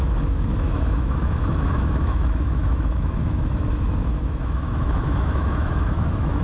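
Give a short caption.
Honda CRF250L's single-cylinder four-stroke engine running under way.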